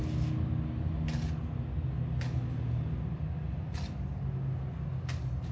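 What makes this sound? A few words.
spoon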